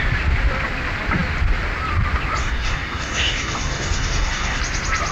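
Outdoor ambience: birds chirping, then a high, rapid, evenly pulsed trill from about halfway through, with a few soft low knocks.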